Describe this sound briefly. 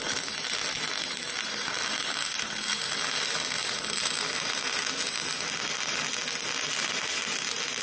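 Stick (arc) welding on steel.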